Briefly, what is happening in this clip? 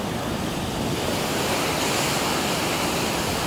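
Surf washing over a rocky shore: a steady rushing hiss, with wind on the microphone adding a low rumble.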